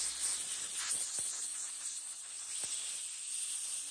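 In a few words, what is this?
rotary tool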